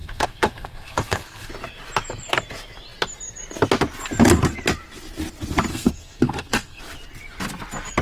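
Green plastic folding portable toilet being unfolded by hand: a string of sharp plastic clicks and knocks as its collapsible walls are opened out and pressed into place, with a duller knock about four seconds in.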